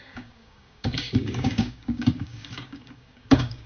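Typing on a computer keyboard: a quick run of keystrokes starting about a second in, then a single louder click near the end.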